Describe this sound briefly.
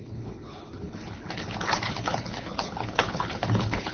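A metal utensil stirring thick crepe batter by hand in a glass bowl, with faint, irregular clicks and scrapes against the glass.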